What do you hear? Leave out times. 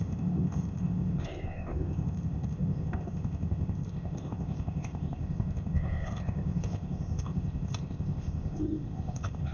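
A domestic cat meowing several times, each meow short and falling in pitch, over a steady low hum and scattered small clicks.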